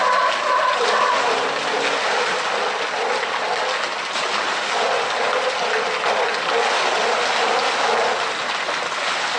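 Pool water sloshing and splashing as a polar bear swims and pushes a plastic float, over a steady wash of moving water.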